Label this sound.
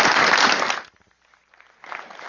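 applause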